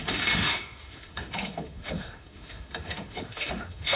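Hydraulic floor jack being pumped by its handle: a series of short clicking, creaking strokes from the pump mechanism, the first the loudest.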